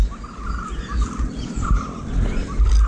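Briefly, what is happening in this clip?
A climber going up a tree trunk.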